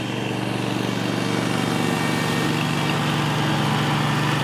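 Engine of a Spider remote-controlled slope mower running steadily.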